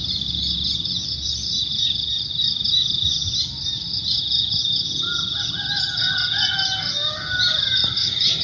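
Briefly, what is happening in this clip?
Insects chirping in a steady, high, pulsing trill.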